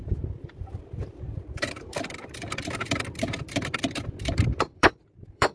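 Metal tools and chain clinking and rattling against the truck's gearbox during clutch repair work, with one loud clank about four and a half seconds in and three sharp single clicks after it.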